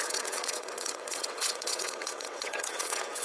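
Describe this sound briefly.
Hand tools and metal parts clicking, clinking and rattling during engine reassembly: scattered small knocks.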